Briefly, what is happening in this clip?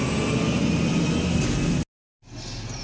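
Peterbilt 320 garbage truck with an Amrep Octo side-loader body.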